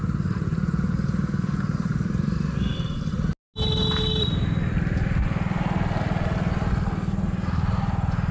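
Steady low rumble of wind buffeting the microphone outdoors, cut off for a split second about three and a half seconds in, with a brief high tone just around the break.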